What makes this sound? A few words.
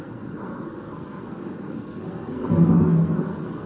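ambience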